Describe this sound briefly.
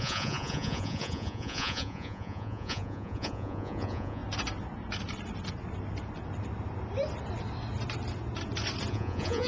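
A Razor kick scooter clacking on a concrete sidewalk: a run of sharp, irregular knocks from its small hard wheels and deck as it is ridden and jumped.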